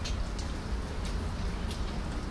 cologne, bismarckstr, rain in the backyard
soundmap nrw: social ambiences/ listen to the people in & outdoor topographic field recordings
bismarckstraße, 7 August, 18:08